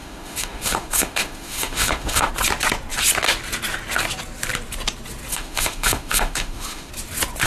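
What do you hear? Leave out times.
A deck of slightly thick tarot cards being shuffled by hand.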